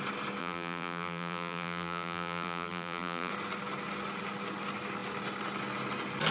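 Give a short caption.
Metal lathe running and turning a metal piston blank, with a steady high-pitched squeal over the machine's noise.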